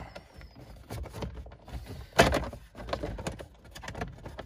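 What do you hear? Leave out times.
Hard plastic clicks, knocks and rustling as the steering column shroud trim is worked back into place around the column.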